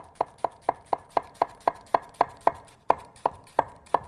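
Blue-steel Japanese chef's knife chopping down through a half red onion onto an end-grain wooden cutting board: a steady run of crisp taps, about four a second, slowing slightly after about three seconds.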